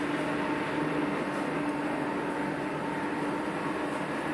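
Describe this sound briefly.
Steady hum and air noise of a tape casting machine's running equipment.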